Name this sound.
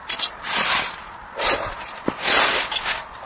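cutlery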